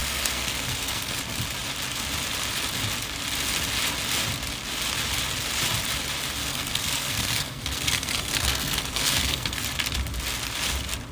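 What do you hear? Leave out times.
Heavy rain hitting a car's roof and windshield, heard from inside the car, over the low rumble of the car driving on a wet road.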